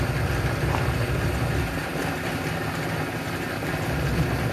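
Steady low machine hum, even in level throughout.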